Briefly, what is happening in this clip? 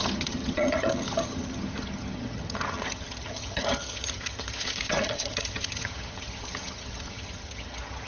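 Steaks on metal skewers sizzling faintly over hot charcoal.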